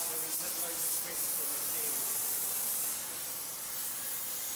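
Oxy-fuel gas torch flame hissing steadily as it heats a short section of steel bar clamped in a vice, so that the bar can be twisted.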